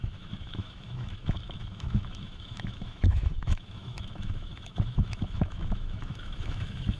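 Mountain bike riding fast over a rough dirt trail, picked up close on the bike: a steady low rumble from the tyres and frame, with frequent rattles and knocks over bumps. The loudest knock comes about three seconds in.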